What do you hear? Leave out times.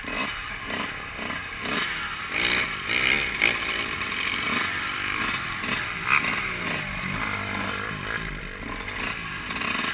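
Dirt bike engine running while riding, its revs rising and falling.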